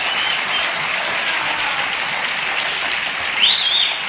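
Studio audience applauding steadily, with a loud high whistle from the crowd rising and falling about three and a half seconds in.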